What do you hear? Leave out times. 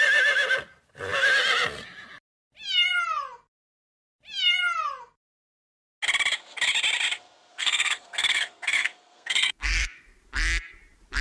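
A string of short animal-sound clips, one after another.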